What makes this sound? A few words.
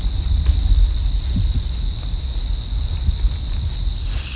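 insects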